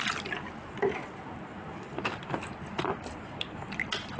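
Tap water splashing onto a green papaya in a plastic plate for about half a second. Then a hand rubs and turns the wet papaya, with scattered small knocks against the plate.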